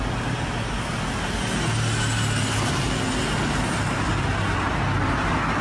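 City street traffic noise: a steady hum of passing road vehicles, with a vehicle's low engine drone growing louder about one and a half seconds in and fading a few seconds later.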